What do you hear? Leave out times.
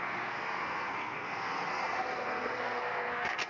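Heil 5000 rear-loader garbage truck running steadily at the curb, with short knocks as junk is loaded into its hopper.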